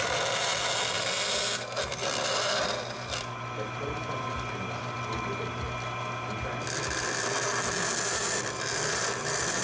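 Bandsaw blade cutting thin aluminum sheet, with the saw's motor humming steadily underneath. The cutting comes in two spells, one at the start and one from about two-thirds in, with a stretch in the middle where the saw only runs without cutting.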